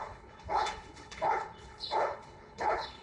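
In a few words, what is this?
dog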